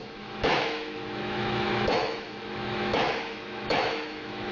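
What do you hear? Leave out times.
Hammer striking a cold chisel against the steel wear ring on a Cone Drive reducer's worm shaft.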